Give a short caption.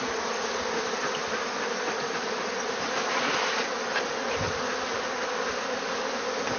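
Honeybee colony buzzing in an opened hive: a steady, dense hum from a crowded box of bees.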